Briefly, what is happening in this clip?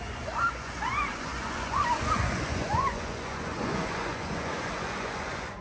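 Water rushing and spraying as riders slide down a foam water slide and splash into its run-out.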